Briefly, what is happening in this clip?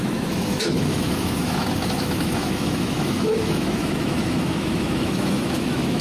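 Heavy diesel engines running steadily.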